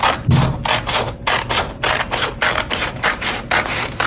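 Scissors cutting a sheet of paper along a straight line: a steady run of short snips, about four or five a second, with a soft bump about half a second in.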